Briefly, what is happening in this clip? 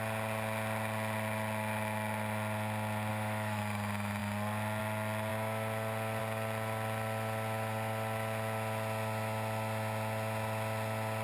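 Engine of a Hanger 9 Extra 330 radio-control aerobatic model plane, heard from a camera mounted on the plane itself, running steadily in flight.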